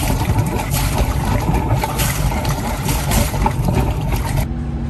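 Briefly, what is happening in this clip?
Yanmar GA50DS fishing boat's inboard diesel engine running, with water pouring steadily from its outlet in the hull side and splashing onto the sea.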